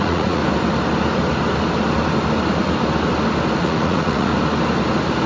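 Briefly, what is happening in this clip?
Steady rushing and humming of an airliner cockpit in cruise flight: airflow noise and air-conditioning, unchanging throughout.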